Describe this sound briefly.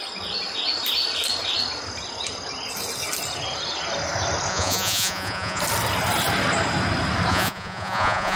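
Insects buzzing steadily in a high, even tone with birds chirping.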